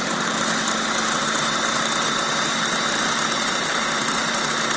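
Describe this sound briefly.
Electric food processor blending the dill pesto.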